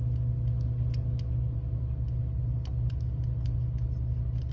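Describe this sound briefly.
A steady low hum, with scattered light clicks and ticks as the model locomotive's metal chassis and motor are handled and turned over in the hands.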